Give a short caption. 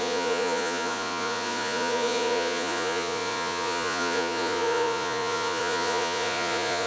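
Bagless upright vacuum cleaner running steadily as it is pushed over a shag rug: a high motor whine over the rush of air, the pitch wavering slightly with the strokes.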